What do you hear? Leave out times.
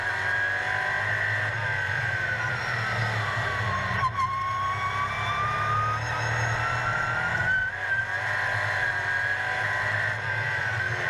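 Sportsman stock car engine at racing revs, heard from inside the car.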